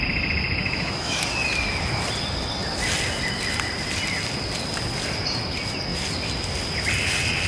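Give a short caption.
Tropical forest ambience: a steady high-pitched insect drone, with scattered short bird chirps and a couple of brief buzzing trills.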